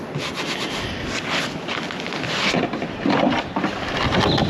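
Rubbing and scraping on OSB roof boards, with a few knocks, as hands and a strip of edge trim are worked along the roof edge. The knocks are loudest a little past halfway and again near the end.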